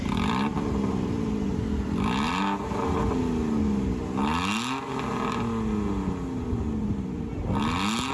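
Datsun redi-GO's 800 cc three-cylinder engine revved four times through an AZ Performance Valvetronic exhaust. Each rev rises sharply, peaks with a louder exhaust rush, and falls back slowly.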